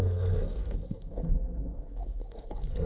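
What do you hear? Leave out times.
Underwater ambience picked up by a camera in its waterproof housing: a low, surging rumble of moving water with scattered clicks and crackle.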